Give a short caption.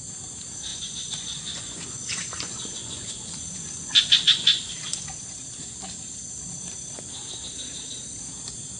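Bali cattle drinking salt water from plastic paint buckets, with faint low slurping.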